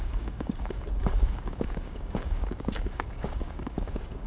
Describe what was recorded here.
An excerpt of a lengthy walk out of the city, with a lot of bags on the shoulders causing interesting rhythmic patterns.